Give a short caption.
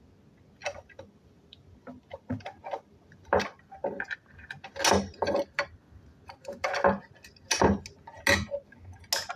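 Plastic toy train parts and a metal screwdriver clicking and clattering as the engine is taken apart by hand: irregular sharp clicks.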